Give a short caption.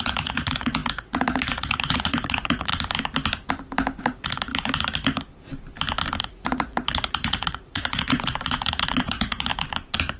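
Typing on a FEKER68 mechanical keyboard with lubed Huano Iceblue switches, a Holy Panda clone with tactile stems, in Gateron housings, under Olivia-clone keycaps. A dense run of keystrokes with a few brief pauses.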